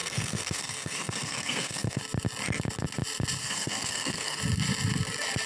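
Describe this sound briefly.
Stick-welding arc crackling and sizzling while a bead is run up a joint on thin square steel tube.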